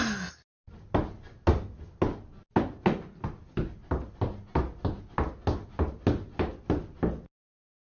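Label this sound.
footsteps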